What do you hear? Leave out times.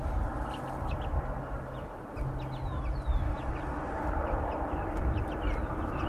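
Three-week-old chicks peeping in short, high notes, scattered throughout, while a broody hen clucks low as she shelters them.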